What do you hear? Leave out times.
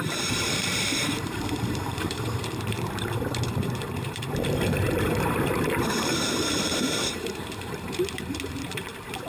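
A scuba diver's exhaled bubbles from the regulator, heard underwater through a waterproof camera housing.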